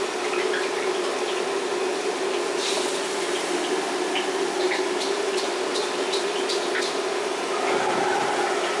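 Steady roar of a commercial wok kitchen with its burners running, a steady hum underneath, and scattered sharp metal clinks of a ladle on a wok through the middle.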